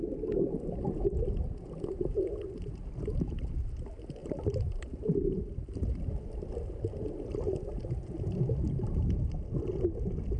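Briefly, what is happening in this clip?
Muffled underwater rumble and sloshing of water moving around a GoPro's waterproof housing while it is held below the surface by a swimmer.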